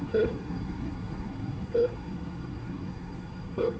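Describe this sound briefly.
Hospital patient monitor beeping.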